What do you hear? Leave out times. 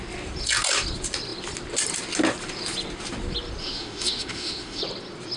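Light knocks and clicks of small wooden frame pieces being handled, folded together and set down on a paper-covered workbench.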